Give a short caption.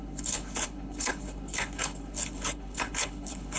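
A small kitchen knife chopping purslane on a cutting board.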